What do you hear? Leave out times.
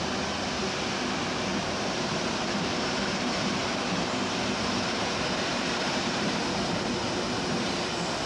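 Double-deck electric suburban train running along the tracks, a steady rumble of wheels on rail that holds at an even level.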